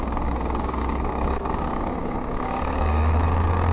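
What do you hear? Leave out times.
Onboard sound of a Parilla two-stroke kart engine running at low revs.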